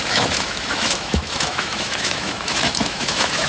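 Wading footsteps in soft wet mud: irregular squelches and splats from rubber boots, with crackles from trampled dead plant stalks.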